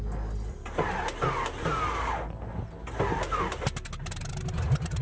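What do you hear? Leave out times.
The 1946 Fairchild 24's engine being cranked by its starter, a whine that falls and recovers in a rhythm as the propeller turns over.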